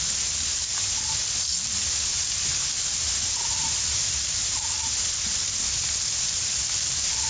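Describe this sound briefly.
Steady high-pitched hiss of tropical forest ambience with a low rumble underneath, broken by a few faint short peeps.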